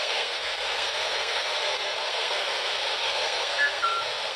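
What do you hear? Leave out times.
Spirit box radio scanner sweeping rapidly through stations, giving a steady hiss of radio static.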